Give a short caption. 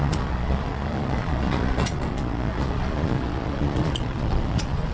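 Steady street noise with a low traffic-like rumble and hiss, broken by scattered sharp clicks.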